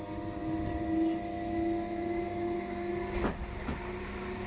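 British Rail Class 317 electric multiple unit heard from inside the carriage: a steady rumble with a motor whine whose pitch slowly rises as the train gathers speed. About three and a half seconds in, two sharp clicks of the wheels over a rail joint.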